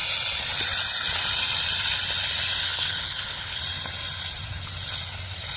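Fish frying in hot oil in a plow-disc pan: a steady, dense sizzle that swells about half a second in and slowly eases toward the end.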